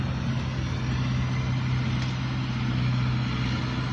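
Steady low engine drone at a constant pitch, with a haze of noise around it.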